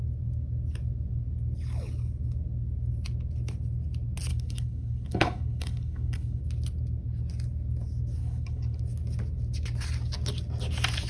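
Washi tape being pulled off its roll, separated and laid onto a sheet of paper: scattered light clicks and rustles, with one sharper click about five seconds in.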